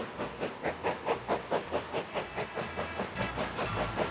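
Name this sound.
steam locomotive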